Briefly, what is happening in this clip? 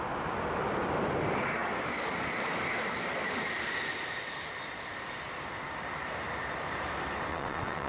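Electric passenger train passing close on a curved track, its wheels running over the rails.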